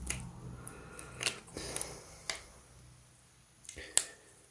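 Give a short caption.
A string of small, sharp clicks and taps from the phone's parts being handled, as the display's flex-cable connector is pressed onto its socket on the main board, which should click when it seats.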